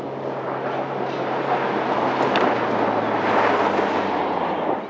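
An SUV's turbocharged 2.0-litre four-cylinder engine running under load, with tyre noise over loose dirt, growing louder and then cutting off suddenly about five seconds in.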